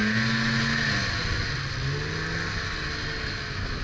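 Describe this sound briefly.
Snowmobile engine running under way, its pitch rising and falling as the throttle is opened and eased.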